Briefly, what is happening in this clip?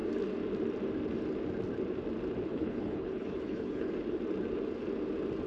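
Steady rushing noise of a moving bicycle ride, with wind on the microphone and the road under the tyres, unbroken throughout.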